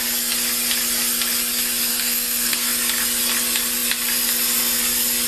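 Aerosol spray-paint can spraying onto a canvas in one long continuous hiss, which cuts off sharply just before the end. A steady low hum runs underneath.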